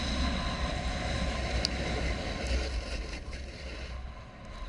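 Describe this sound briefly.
Wind rushing over the microphone while snowboarding fast through deep powder, mixed with the hiss of the board sliding on snow.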